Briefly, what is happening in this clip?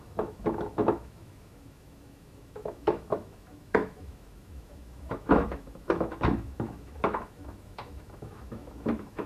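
Light clicks, taps and rattles of hard plastic parts and wiring being handled on a partly disassembled Jura E8 coffee machine, coming irregularly in short clusters.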